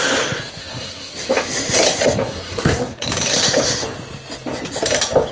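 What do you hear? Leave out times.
Honda H-series DOHC engine being turned over slowly by hand to check the new timing belt. There are irregular rubbing and scraping noises from the tool and moving parts.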